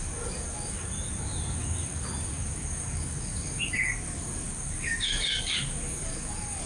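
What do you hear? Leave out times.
Steady high-pitched insect drone, with bird chirps and calls scattered over it.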